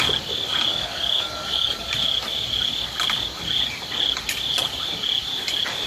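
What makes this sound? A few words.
cricket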